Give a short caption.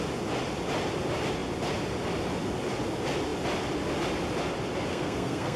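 Passenger coaches of an express train rolling across a steel truss bridge: a loud, steady rumble with a continuous clickety-clack of wheels passing over rail joints.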